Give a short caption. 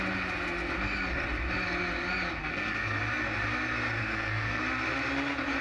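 Ford Fiesta rallycross car's engine heard from inside the cockpit, its revs rising and falling as it races, with road and tyre noise.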